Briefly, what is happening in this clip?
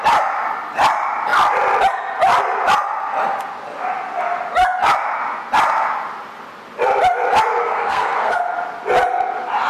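Small dogs play-barking.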